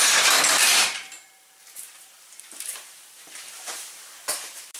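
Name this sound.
garage door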